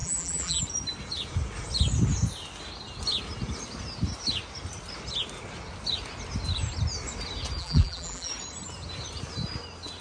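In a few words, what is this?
bird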